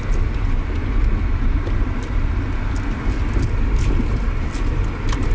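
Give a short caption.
Subaru Outback wagon driving on a gravel road, heard from inside the cabin.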